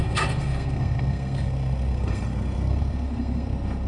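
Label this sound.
excavator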